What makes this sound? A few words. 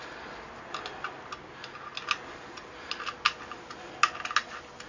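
camshaft pulley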